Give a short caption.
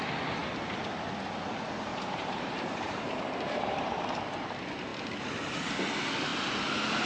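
Steady rushing wind and tyre noise from riding a road bike, with wind buffeting the action-camera microphone.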